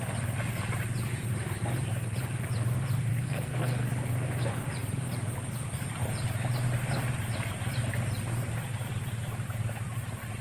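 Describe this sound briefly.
A group of wild boars feeding in grass: a low, uneven grunting and rustling with louder stretches, over a steady high-pitched buzz of insects.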